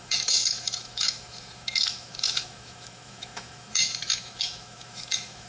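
Metal clicks and clinks of a steel pin spanner wrench being set into the spanner nut of a forged flex joint and turned to tighten it. Two sharp clicks, about half a second and four seconds in, stand out among several lighter ones.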